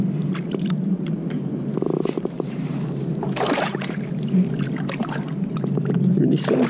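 Shallow stream water sloshing and splashing around hands holding a peacock bass under the surface during its release, with louder splashes about three and a half seconds in and again near the end.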